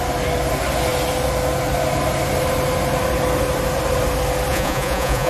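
A vacuum excavator truck running continuously, with a steady whine over a low engine rumble as its suction hose works in a trench.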